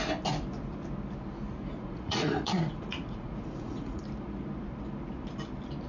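A woman giving two short throat-clearing coughs, one right at the start and another about two seconds in, each a quick double burst.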